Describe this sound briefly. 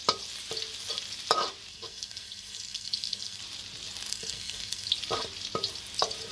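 Chopped garlic frying in oil in a wok, with a steady sizzle and a metal spatula scraping and clicking against the wok many times.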